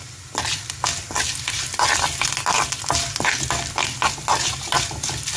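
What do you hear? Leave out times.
Steel spoon stirring and scraping in a small metal pan, making irregular clinks and scrapes, while ghee sizzles around cashews, black pepper, cumin and freshly added curry leaves: a tempering (thalippu) being fried.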